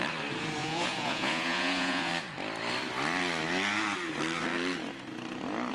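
Motocross dirt bike engines revving, the pitch repeatedly rising and falling as the riders go on and off the throttle over the jumps. There is a brief drop in the sound just before two and a half seconds in.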